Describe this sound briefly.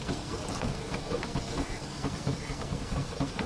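Cycle rickshaw rolling along a rough dirt track: a steady rattle of the frame and tyres on the ground, with scattered clicks and knocks as it jolts.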